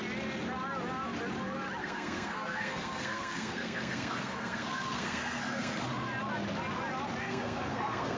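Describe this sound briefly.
A pack of hobby stock race cars running at racing speed on a dirt oval, their engines revving up and down throughout as the cars pass and overlap, with voices mixed in underneath.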